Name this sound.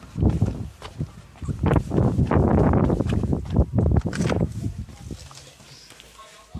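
door knock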